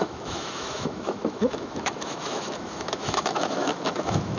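Cardboard box sleeve being slid off a polystyrene packing tray: rustling and scraping of cardboard against polystyrene, with a few short squeaks about one and a half seconds in. A low rumble comes in near the end.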